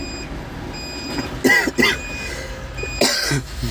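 Manitou telehandler's cab warning beeper giving short high beeps about once a second with the ignition on, just before the engine is started. A few short, louder noises come in the middle, and a low rumble builds near the end as the engine starts.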